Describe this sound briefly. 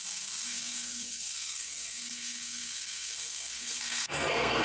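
A steady high-pitched hiss.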